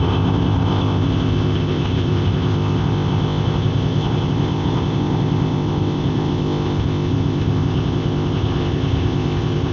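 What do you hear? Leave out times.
Motorcycle engine running at a steady cruising speed: a constant drone that holds the same pitch throughout, with no gear changes or revving.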